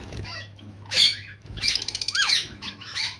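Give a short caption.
A flock of white and silver Java sparrows fluttering their wings as they fly and land about a wire cage, with many short chirps and clicking calls.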